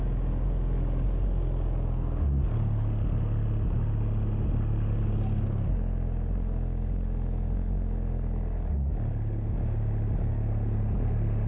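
Deep, loud bass from four SA-18 subwoofers in a 1999 Chevy Suburban, heard from outside the vehicle. Low sustained bass notes change pitch every few seconds.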